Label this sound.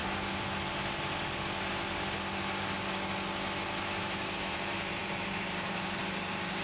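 light aircraft engine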